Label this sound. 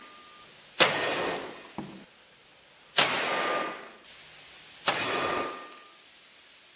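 revolver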